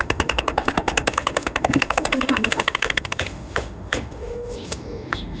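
A wooden baton tapping the spine of a fixed-blade knife to drive it down through a stick of split wood: a fast run of light taps, about nine a second, for some three seconds, then three single, harder knocks spread over the next two seconds.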